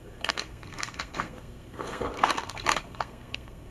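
Clear plastic bags crinkling and rustling as they are handled and squeezed, in a few short irregular spells of crackling, the busiest between about two and three seconds in.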